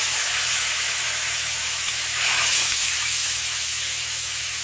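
Water boiling and sizzling hard in very hot mustard oil in a kadai, just after being poured in: a loud, steady hiss that swells briefly about halfway through.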